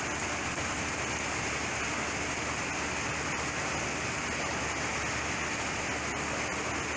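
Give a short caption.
Steady rain in a thunderstorm, a dense even hiss.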